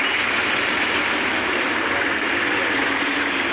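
Steady rush of road traffic noise, easing slightly as it goes.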